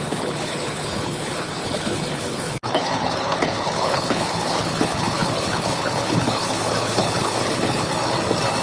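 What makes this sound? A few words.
machinery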